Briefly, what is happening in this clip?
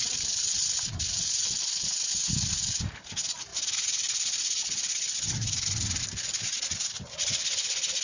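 Sandpaper rubbed by hand back and forth along the rusty steel tube legs of an office chair's five-star base, a continuous scratchy rasp broken by short pauses.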